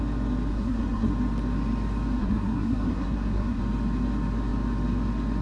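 A single click at the very start, then a steady low hum.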